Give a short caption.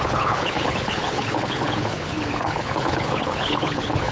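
A flock of ducklings peeping and dabbling for feed in a shallow plastic basin of water.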